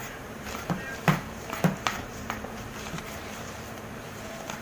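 Plastic spatula stirring batter in a plastic bowl: irregular knocks and scrapes against the bowl, the loudest few about one to two seconds in, lighter ones after.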